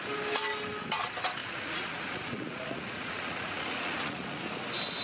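Steady street traffic noise, with a few sharp metallic clinks of steel serving pots and lids about a second in.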